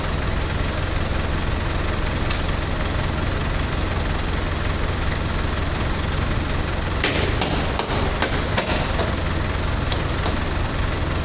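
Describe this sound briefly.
Mitsubishi Fuso Canter Guts truck engine being started with the key: a short beep and clicks.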